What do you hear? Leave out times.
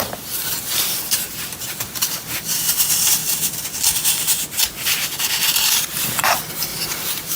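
Knife blade shaving a dried cake of cleaning paste: quiet, repeated dry scrapes as chalky curls peel off and crumble onto the pile, with a few sharp ticks.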